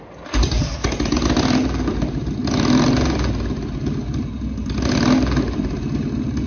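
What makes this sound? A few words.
motorcycle engine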